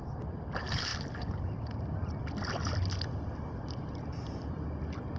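Steady wind and lapping water, broken by short splashes about a second in and again around three seconds in, as a hooked largemouth bass thrashes at the surface.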